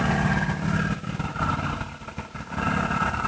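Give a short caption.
A faint, steady engine hum from a vehicle running.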